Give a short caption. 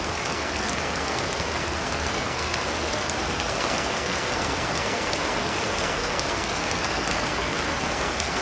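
Steady thunderstorm rain falling: a dense, even hiss with fine scattered drop ticks, holding at one level throughout.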